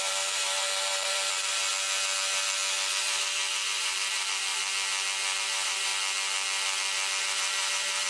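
Handheld electric rotary carving tool running steadily at high speed, a steady whine with its bit grinding into the wood. The sound breaks off with a couple of clicks near the end.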